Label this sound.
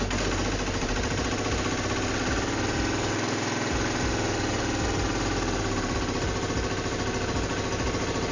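motorcycle engine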